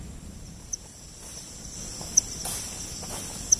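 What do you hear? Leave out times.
Insects keep up a steady high-pitched drone. A handful of short sharp snaps or knocks are scattered through it.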